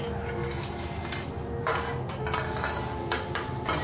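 Metal teppanyaki spatula scraping and clinking on a steel griddle as crumpled paper tissue is chopped and scooped up, with several sharp clinks in the second half over a steady hum.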